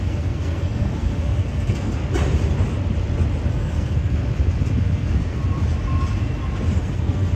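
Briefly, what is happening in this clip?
BNSF double-stack intermodal freight train rolling past, a steady loud rumble of wheels on rail with a few faint clicks.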